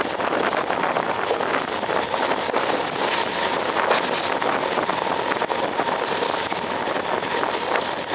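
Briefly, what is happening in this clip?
Sri Lanka Railways Class S11 diesel multiple unit running, heard from beside its open side: a steady rush of wheels on rail with dense, fast clatter, and a faint steady whine under it.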